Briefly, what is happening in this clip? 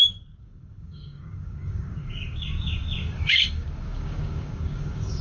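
Orange-headed thrush singing.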